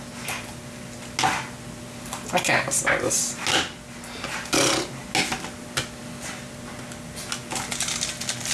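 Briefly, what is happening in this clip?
A plastic 3x3 speedcube being turned by hand.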